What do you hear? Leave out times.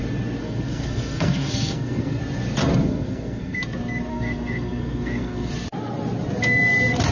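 Microwave oven in use: knocks from the door opening and closing.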